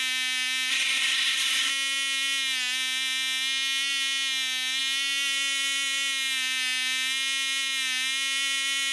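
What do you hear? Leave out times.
Cox .049 two-stroke model glow engine with a Merlin glow head, turning a 5x4 prop, running steadily as a high-pitched buzz.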